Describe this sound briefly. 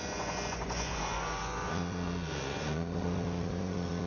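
Small two-stroke engines of gas-powered Go-ped scooters running and revving as the riders pull away, the engine pitch repeatedly rising and falling with the throttle. More than one engine is heard at once.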